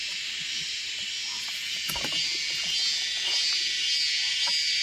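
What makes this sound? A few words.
insects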